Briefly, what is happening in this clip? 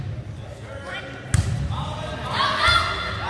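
Volleyball being played in an echoing gymnasium.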